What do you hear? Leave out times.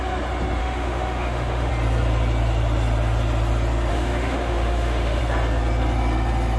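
Heavy diesel engines of an excavator and dump truck running steadily.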